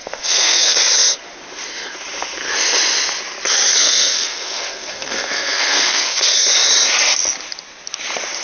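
Puppy sniffing and breathing right against the microphone: about six breathy hissing bursts of roughly a second each, with quieter gaps between them.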